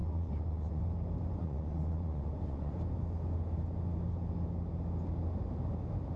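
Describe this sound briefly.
Cabin noise of a Bombardier Dash 8 Q400 turboprop on approach: the Pratt & Whitney PW150A engines and six-bladed propellers make a steady low drone over a dense rush of air and engine noise.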